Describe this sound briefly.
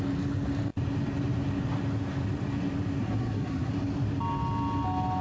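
Steady running noise of a moving passenger train heard from inside the carriage: a low rumble with a constant hum.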